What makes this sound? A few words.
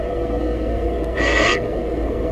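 owl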